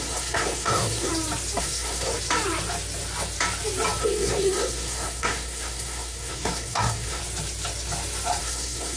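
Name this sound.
frying pan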